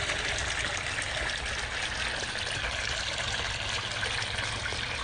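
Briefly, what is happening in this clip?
Water trickling and splashing steadily as it spills from the top terracotta pot of a pondless fountain into the pot below and down into the gravel basin.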